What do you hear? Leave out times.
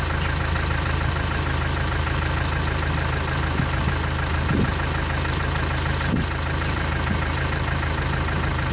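Vehicle engine idling steadily, with a few short knocks or clicks over it.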